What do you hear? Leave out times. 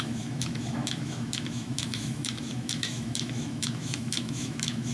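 Plastic trigger spray bottle clicking as FilmGuard fluid is squirted straight onto a Kelmar film cleaner's pad. Light clicks come throughout.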